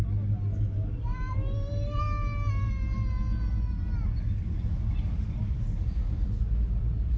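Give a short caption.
A steady low rumble throughout.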